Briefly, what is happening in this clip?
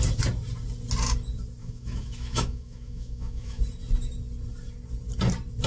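Several light, sharp clicks and knocks scattered at irregular intervals as a vanilla extract bottle is handled and poured over a glass mixing bowl, over a low steady hum.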